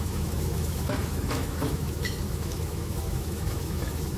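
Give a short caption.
Sliced onions frying in a little oil in a pot.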